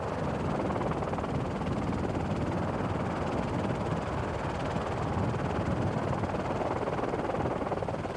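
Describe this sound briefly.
Helicopter running steadily, heard from aboard.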